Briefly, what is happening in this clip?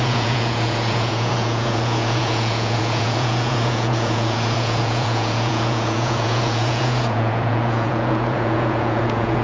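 Paint spray gun spraying a coat of paint: a steady hiss of air over a constant low hum from its air supply.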